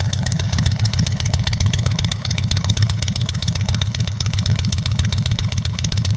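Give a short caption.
Harley-Davidson FXSB Breakout's air-cooled Twin Cam 103B V-twin idling steadily through black slash-cut dual exhaust pipes, a deep, even run of pulses with no revving.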